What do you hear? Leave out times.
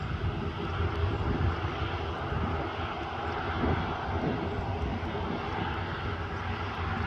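Jet noise from a Boeing KC-135R Stratotanker's four CFM F108 turbofan engines as it rolls along the runway after landing: a steady rush with a low hum beneath, changing little throughout.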